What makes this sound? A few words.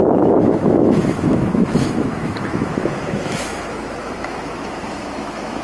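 wind noise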